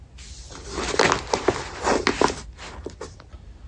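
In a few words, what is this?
paper bag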